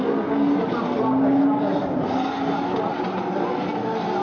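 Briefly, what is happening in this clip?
Drift car's 2JZ straight-six engine revving hard, its pitch repeatedly rising and falling as the throttle is worked through a drift, with tyres squealing and hissing as they spin.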